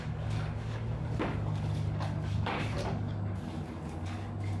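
Knocking and scraping as mortar and broken concrete are chipped out from between stone blocks, with two sharper knocks, one about one and a half seconds in and one near three seconds, over a low steady hum.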